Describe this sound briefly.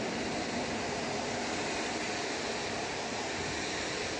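Electric locomotive and its Intercity passenger carriages running past close along the platform.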